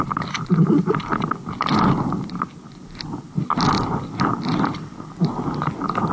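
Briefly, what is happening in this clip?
Windsurf board knocking and slapping over chop, with water splashing against it, heard muffled as through a waterproof action-camera case. The bumps come irregularly.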